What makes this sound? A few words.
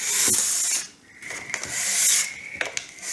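sandpaper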